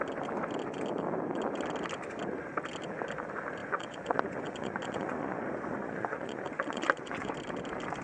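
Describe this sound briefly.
Mountain bike rolling fast down a dirt singletrack: rushing wind and tyre noise.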